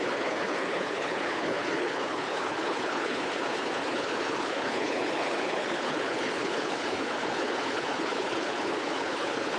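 Rushing water pouring over a dam spillway and through the white-water rapids below it, a steady, loud rush with no letup.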